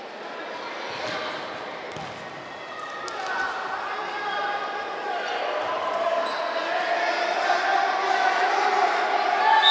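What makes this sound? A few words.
ball bouncing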